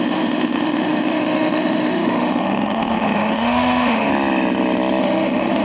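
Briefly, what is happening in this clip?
Kingpark two-stroke petrol chainsaw running at high revs while cutting into a tree trunk. Its pitch sags and recovers several times as the chain bites into the wood and the engine comes under load.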